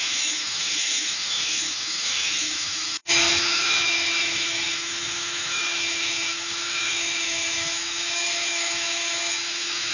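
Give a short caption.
Handheld power tool spinning a sanding disc on a foam-backed pad, grinding the steel of an axe head held in a vise: a steady motor whine under a hissing, rubbing grind.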